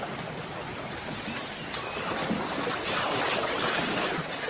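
River water sloshing and splashing as a herd of Bornean elephants wades through it, with louder splashes about three seconds in.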